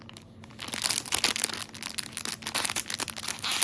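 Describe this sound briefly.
Thin clear plastic packaging bag crinkling as it is handled and opened to take out a card of earrings.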